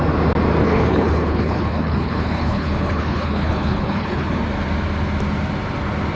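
Steady low mechanical drone with a constant rushing noise: the general din of shipyard machinery, unchanging throughout.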